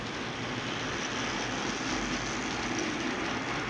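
HO-scale model train running past on the layout's track, a steady running noise from the locomotive and cars on the rails that grows slightly louder about one and a half seconds in.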